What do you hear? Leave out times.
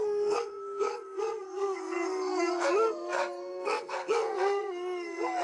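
Huskies howling together, several long gliding howls overlapping at different pitches.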